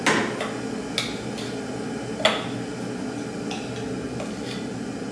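Scattered light clinks and taps of a spoon against a tin of powdered formula and a plastic baby bottle as milk is made up, the loudest about two and a half seconds in, with fainter ticks later over a steady low hum.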